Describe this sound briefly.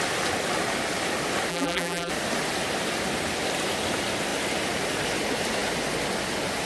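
Fast, shallow mountain river rushing and splashing over stones and boulders: a steady, unbroken sound of running water.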